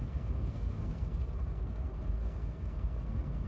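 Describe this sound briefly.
Inside the cabin of an Opel Frontera B with a swapped-in 2.5 five-cylinder TDI turbo-diesel, driving at a steady pace: a steady low drone of the engine mixed with tyre and road noise.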